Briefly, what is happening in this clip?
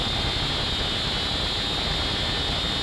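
Very loud, steady cabin noise of a CH-47 Chinook helicopter in flight with its rear ramp open: the rush of the twin rotors and turbine engines with a steady high-pitched whine over it.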